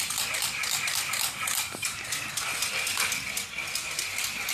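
Footsteps of people moving quickly across the floor: a rapid, irregular patter of light knocks over a faint steady high tone.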